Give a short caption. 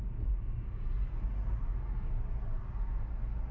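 A car driving through city traffic: a steady low rumble of road and engine noise.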